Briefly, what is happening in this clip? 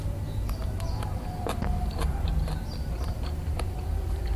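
Close-up mouth sounds of eating smashed fried tofu and tempeh with sambal and lalapan vegetables: steady chewing and biting with occasional crunches and a few sharp clicks, over a low steady hum.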